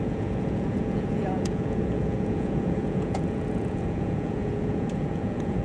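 Steady in-flight cabin noise of an Airbus A320-212 with CFM56 turbofans: a deep rush of airflow and engine noise, with two faint steady hums, the lower one fading out near the end.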